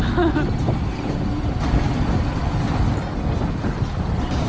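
Wind buffeting the camera microphone on a sailboat under way: a loud, steady, low rumbling roar, with the wash of water along the hull beneath it.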